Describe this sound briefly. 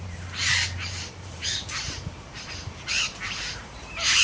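Male satin bowerbird courting at his bower, giving a string of short, harsh display calls.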